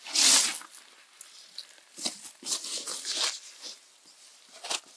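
Closed-cell foam sleeping pad being folded and handled: one loud scraping rustle about half a second in, then scattered softer rubbing and scuffing sounds.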